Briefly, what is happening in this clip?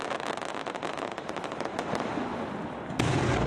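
A dense aerial fireworks barrage by Pirotecnia Valenciana: a continuous run of rapid crackling pops and bangs.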